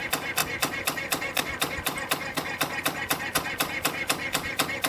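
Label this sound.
spring coiling machine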